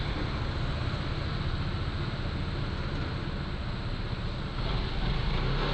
南寮村, Lüdao Township - Morning streets
Morning streets, In front of the convenience store